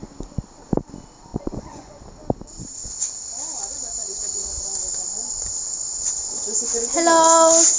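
Night insects chirring in a steady high-pitched drone that grows louder about three seconds in. A couple of sharp knocks come in the first few seconds.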